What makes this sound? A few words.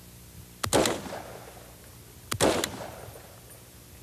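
rifle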